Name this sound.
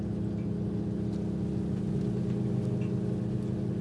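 boat engine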